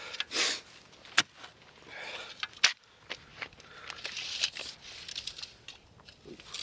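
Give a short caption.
Clamshell post-hole digger jabbed into dry, sandy soil.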